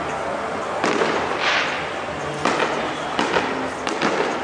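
Fireworks display going off: several sharp bangs about a second apart, with a hissing rush between them.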